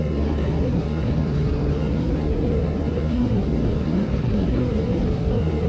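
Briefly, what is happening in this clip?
Yamaha YZF-R125's single-cylinder four-stroke engine through a Danmoto aftermarket exhaust, held at steady high revs while riding, with wind rush.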